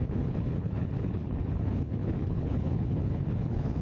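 Honda X-ADV 2021's 745 cc parallel-twin engine running steadily as the scooter rides along the road, mixed with wind noise over the microphone.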